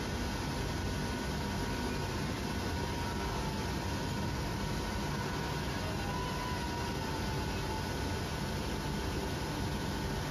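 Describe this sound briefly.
Steady, even hiss and hum with a couple of faint constant tones and no separate events: the background noise of a machine shop hall.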